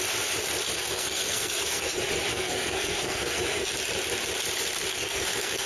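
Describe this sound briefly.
Belt-driven shingle mill running steadily, its drive engine and belts keeping up an even, fast mechanical beat.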